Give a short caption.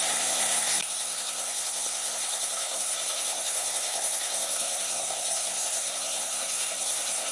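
Boring bar, a vertical cylinder-boring machine, running and cutting out a cylinder of a Jeep 2.5 engine block on an oversize pass. It makes a steady machine whir with several high, constant tones.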